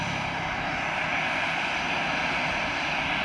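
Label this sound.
aircraft engine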